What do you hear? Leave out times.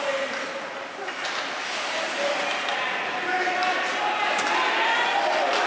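Ice hockey game heard in an echoing indoor rink: spectators' and players' voices calling out, mixed with sharp clacks and bangs of sticks and puck striking the ice and boards.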